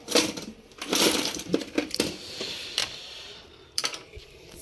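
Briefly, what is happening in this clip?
Handling noise from a laptop case and small tools.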